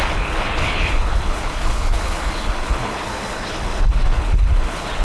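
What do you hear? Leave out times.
Wind buffeting the microphone with a low rumble throughout.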